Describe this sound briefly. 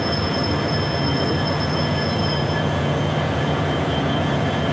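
Stationary train idling at the station.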